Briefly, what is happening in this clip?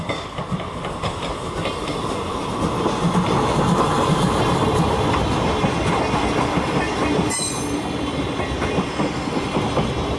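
C11 steam locomotive hauling two 14-series passenger coaches past, wheels clacking over the rail joints.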